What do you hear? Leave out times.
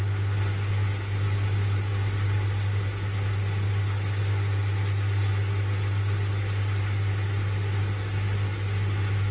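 Hotpoint washing machine's drain pump humming steadily as it pumps out foam-laden water: the machine is in suds lock, clearing excess suds.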